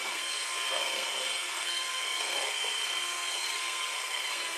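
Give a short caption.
Electric hand mixer running steadily, its beaters whirring through cake batter in a plastic bowl.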